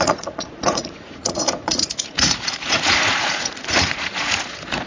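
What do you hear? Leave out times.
Packaged parts being handled: plastic bags crinkling and small metal parts clicking and rattling.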